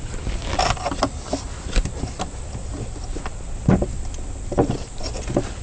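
Hands and a screwdriver knocking and clicking against a plastic air-filter housing while working at a mass airflow sensor screw: a handful of sharp knocks, the loudest about three and a half seconds in.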